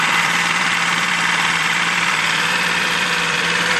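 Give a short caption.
Lehr 5 hp propane-fuelled single-cylinder four-stroke outboard running steadily. It sounds quiet and smooth even though water is getting into its crankcase oil, which the mechanic puts down to a bad head gasket.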